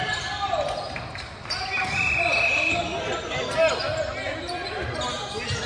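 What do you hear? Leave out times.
Basketball game sounds in an echoing gym: a ball bouncing on the hardwood floor, footsteps and indistinct shouting from players and spectators.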